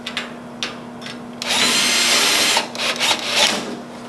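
Cordless drill-driver running for about a second, driving a T30 screw that fastens a hinge or catch to the steel enclosure frame, then a few short bursts as the screw seats. Light clicks of handling come before it.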